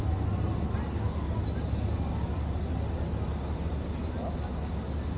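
Cicadas calling: a run of short, high-pitched chirps repeated several times a second over a faint steady buzz, with a low steady rumble underneath.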